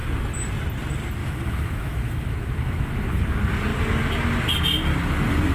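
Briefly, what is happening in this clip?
Road noise inside a moving passenger vehicle: a steady low engine and tyre rumble, with muffled voices at times.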